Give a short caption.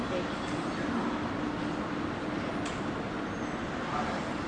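Steady jet engine noise from an Embraer E190 airliner's twin turbofans as it rolls out on the runway after landing, with a steady low hum, indistinct voices close by and a few light clicks.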